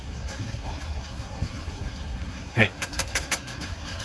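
Light metallic clicking, a quick run of five or six clicks about three seconds in, as puppies' claws strike the wire-mesh floor of a metal kennel, over a low steady rumble.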